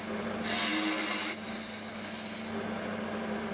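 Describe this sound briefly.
Wood lathe running with a steady hum while a turning gouge cuts a spinning epoxy resin blank, scraping and peeling off long shavings.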